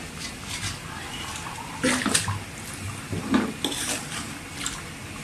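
Wooden spoon stirring chicken pieces in their cooking liquid in a large steel pot: wet sloshing, with a few sharp knocks and scrapes of the spoon against the pot in the second half.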